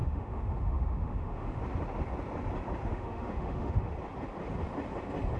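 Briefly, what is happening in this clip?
MLW diesel locomotive CP 1557, with its Alco-design engine, working under load as it hauls a passenger train. It is heard together with wheels clicking over rail joints and the rumble of the coaches.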